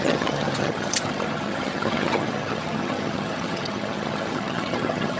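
Steady noise of a fishing boat at sea, water and wind washing around the hull, with two short clicks about a second apart near the start.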